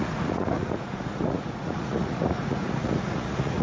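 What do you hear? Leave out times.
Steady road noise of a vehicle driving at speed on an expressway, heard from inside the cabin, dipping briefly in level a few times.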